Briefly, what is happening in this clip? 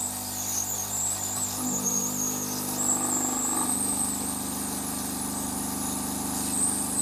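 Hot-air SMD rework station blowing onto a TV main board to desolder a 2R2 inductor.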